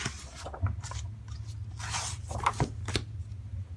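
A paper picture book being handled and closed: pages and cover rustling, with a few light sharp taps near the end as it is set down.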